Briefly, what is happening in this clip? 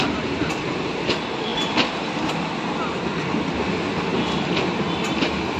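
Passenger coaches of an Indian Railways express rolling past on the rails: a steady rumble of wheels with scattered clicks over rail joints.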